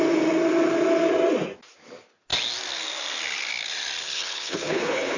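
Angle grinder grinding the edge of a plywood disc that spins on a washing-machine drive, truing the off-centre disc round. The sound drops out about one and a half seconds in and starts again abruptly a moment later.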